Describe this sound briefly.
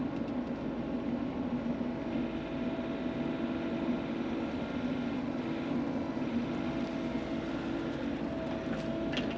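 Compact excavator digging soil: its diesel engine runs steadily under a hydraulic whine that wavers as the boom and bucket move.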